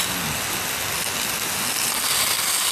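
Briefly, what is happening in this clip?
Beef sirloin sizzling on a grill over a charcoal fire in a mini brazier, with sharp pops and crackles scattered through.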